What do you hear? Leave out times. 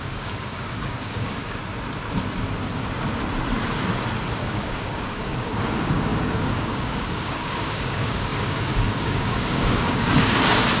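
Ocean surf washing over rock ledges, with wind buffeting the microphone.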